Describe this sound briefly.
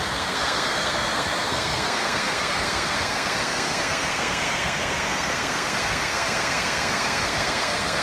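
Steady, unbroken rush of falling water from Gullfoss, a large two-tiered waterfall pouring into a rock canyon.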